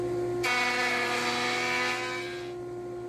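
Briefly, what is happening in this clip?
A 6-inch jointer switched on.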